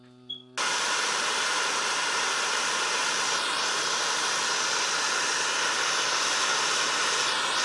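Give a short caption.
Gas torch flame hissing steadily as it heats a pure gold tube bangle on a soldering block.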